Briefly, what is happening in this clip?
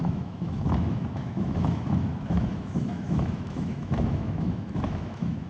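Satin pointe shoes knocking and tapping on a wooden studio floor as a dancer moves on her toes, a quick, uneven patter of hard knocks from the stiffened shoe boxes.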